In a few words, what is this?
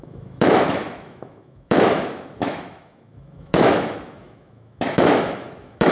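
fireworks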